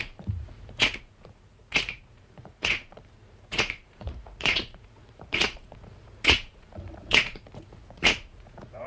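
Slow, evenly paced footsteps of high-heeled boots on a hard floor: sharp single clicks a little under a second apart, about ten in all. Near the end a babble of voices comes in.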